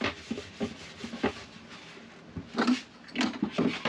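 Wooden chopping board knocking and scraping on a benchtop as it is cleared and stood up: a string of separate knocks and rubs, the loudest clatters about three seconds in and again just before the end.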